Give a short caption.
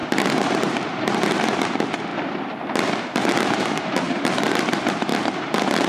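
Daytime aerial fireworks going off in a dense, unbroken barrage of bangs and crackling.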